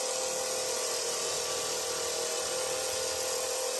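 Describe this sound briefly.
Automatic filter-bag tubing and sewing line running, its industrial sewing head stitching the filter tube: a steady mechanical whir with a constant whine.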